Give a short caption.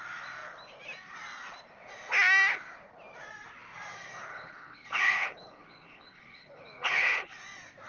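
A rookery: many rooks calling at once in a steady clamour, with about eight louder, harsh caws from nearer birds at irregular intervals.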